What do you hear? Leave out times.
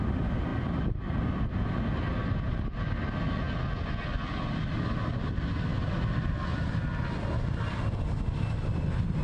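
Airbus A321's twin CFM56 turbofan engines at takeoff thrust as the airliner rolls down the runway, lifts off and climbs away.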